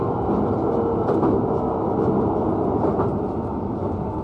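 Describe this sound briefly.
Hankyu 9300-series electric train running, heard from inside the front car: a steady rolling rumble with a faint whine and a few sharp wheel clicks over the track.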